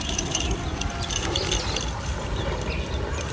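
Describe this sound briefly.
Wind rumbling on the microphone, with birds chirping and small clicks and rattles of a fishing net and its weighted line paying out through a hand.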